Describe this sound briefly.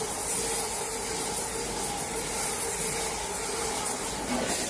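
Class 90 electric locomotive hauling a train of coaches through a station at speed.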